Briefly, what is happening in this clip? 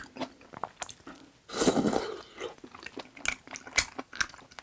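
Close-up wet chewing and mouth smacking of tteokbokki, with dense clicky mouth sounds.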